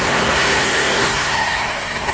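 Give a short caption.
Corded reciprocating saw cutting a round hole through asphalt roof shingles and the wooden decking beneath.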